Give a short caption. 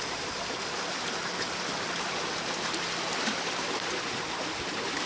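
Steady rushing of flowing water.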